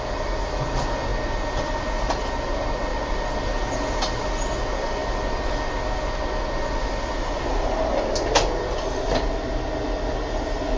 vacuuming the ferrys smoking salon
On the ferry Rødby - Puttgarden there is a smoking salon on board, with easy chairs to stretch out and look at the blue horizon, puffing blue clouds into your neighbours face, deodorized and fitted with puff-and-horizon blue carpeting. this is what this recording is about.
Schleswig-Holstein, Deutschland